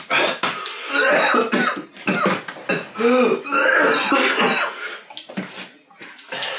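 Two men coughing and clearing their throats in a string of separate bursts, with pained groans between, from the burn of an extremely hot chili sauce in the throat.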